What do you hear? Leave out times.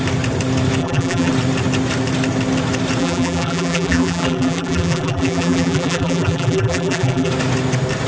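Cab of an FS E.636 electric locomotive under way: a steady electric hum of its motors and blowers over a fast, even rattle of the running gear on the track.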